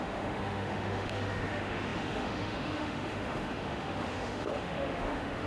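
Steady outdoor background noise with a faint, even low hum throughout, and one small click near the end.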